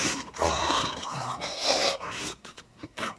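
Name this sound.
human breathing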